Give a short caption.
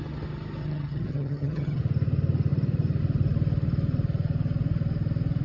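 Motorcycle engine running while riding along at low speed. Its low hum drops away several times and picks up again as the throttle is eased and reopened.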